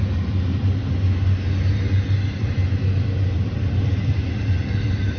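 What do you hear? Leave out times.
Double-stack container freight cars rolling past at close range: a steady, loud rumble of steel wheels on rail, with faint high squeals now and then.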